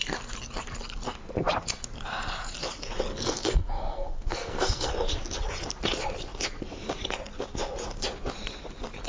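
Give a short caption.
A person biting and chewing crisp deep-fried filled cakes close to a clip-on microphone: a dense, irregular run of crunches and crackles from the fried crust, with wet chewing between them.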